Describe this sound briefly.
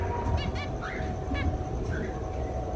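Zebra finches calling.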